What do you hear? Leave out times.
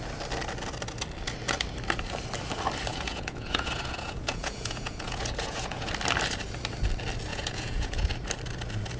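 Scissors snipping through a sheet of wax paper with melted crayon fused between its layers, the stiff sheet crinkling as it is held and turned. The snips and crackles come irregularly.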